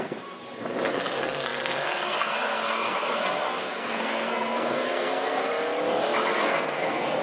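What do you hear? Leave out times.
Chevy LUV pickup's small-block V8 at full throttle, launching off the drag-strip line and pulling hard, its pitch climbing and stepping as it shifts through the gears.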